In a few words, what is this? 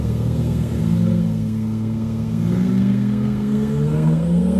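pickup truck engine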